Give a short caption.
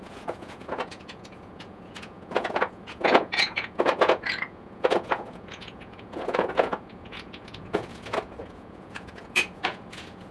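Flat-pack furniture being unboxed by hand.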